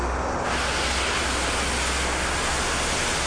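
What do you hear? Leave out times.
A car driving fast through standing floodwater on the freeway, its tyres throwing up a wall of spray.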